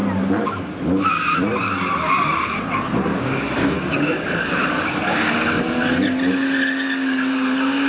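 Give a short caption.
BMW E36 saloon being drifted on wet tarmac.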